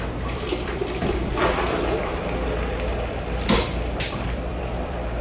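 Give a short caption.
DeLaval automatic calf feeder mixing a batch of milk replacer: liquid pours into the mixing bowl over a steady machine hum. Several sharp clicks come from the machine at irregular intervals.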